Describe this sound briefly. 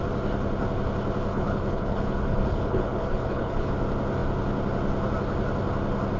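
Mercedes-Benz Citaro Facelift city bus idling at a standstill: a steady engine hum with even, unchanging low tones.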